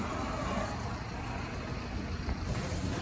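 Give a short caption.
Steady low rumble of parking-lot traffic noise.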